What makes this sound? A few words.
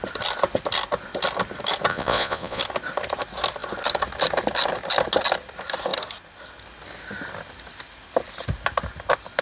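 ratchet screwdriver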